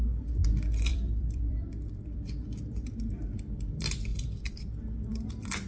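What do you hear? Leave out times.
A hard-boiled egg being cracked and peeled by hand: small sharp crackles and clicks of the shell breaking and coming away, scattered through.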